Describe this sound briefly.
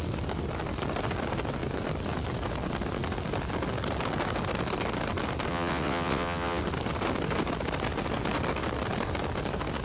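Helicopter in flight heard from inside the cabin: steady, loud engine and rotor noise.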